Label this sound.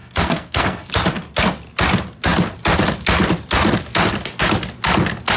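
hammer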